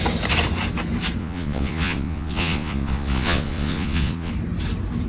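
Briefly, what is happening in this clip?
Magic: The Gathering cards being slid off a handheld stack one at a time, with soft ticks and rustles as the cards rub past one another.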